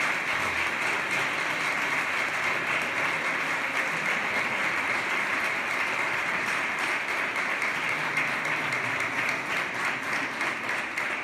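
A congregation applauding: a long, steady round of clapping that dies away near the end.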